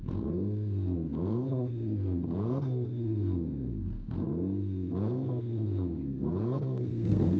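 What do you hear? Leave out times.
2016 Honda Civic's aftermarket catback exhaust as the engine is blipped over and over at standstill.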